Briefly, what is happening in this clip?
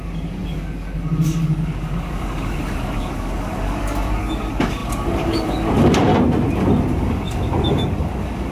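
Trucks driving off a ferry's ramp, engines running as they pass.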